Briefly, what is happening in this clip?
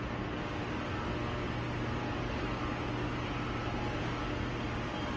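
Steady hum of a metro train standing at an underground platform, its equipment running.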